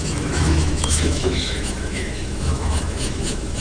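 Pencil lead scratching on paper in a run of short sketching strokes.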